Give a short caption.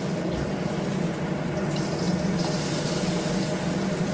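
Fried rice stir-fried in a wok on a gas wok range: a metal spatula and ladle scrape and clank against the wok again and again. Under it is a steady rush of running water from the range's tap and a constant low hum from the burner.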